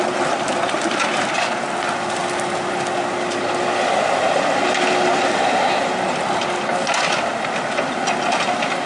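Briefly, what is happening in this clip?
Kubota KX91-3 mini excavator working: its diesel engine runs steadily, with a faint whine that comes and goes, and repeated sharp knocks and clanks from the working equipment.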